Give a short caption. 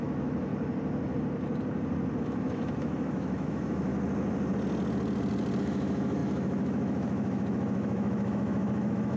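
Cabin sound of an MCI D4500CL coach cruising at highway speed: a steady drone from its Cummins ISM inline-six diesel with its Allison automatic gearbox, over tyre and road noise.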